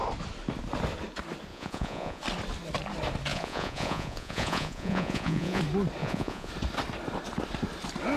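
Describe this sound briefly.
Footsteps crunching and scuffing in snow on a steep climb, with the heavy, voiced breathing of an exhausted runner close to the microphone.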